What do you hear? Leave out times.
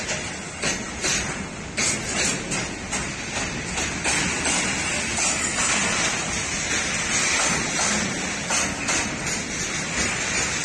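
Tank wagons of a freight train rolling past at close range: a steady rumble of wheels on rail, broken by frequent, uneven metallic clicks and knocks from the wheels and running gear.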